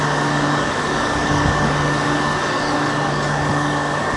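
Steady mechanical hum and hiss, like a fan or blower, with a low tone that pulses on and off about every one and a half seconds and a constant thin whine above it.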